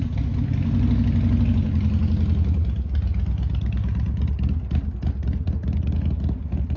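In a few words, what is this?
motorcycle engine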